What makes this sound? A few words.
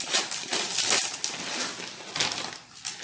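plastic packet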